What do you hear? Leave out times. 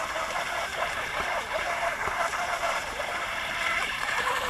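Small water-cooled brushless inrunner motor of an RC speed boat whining as the boat runs across the water.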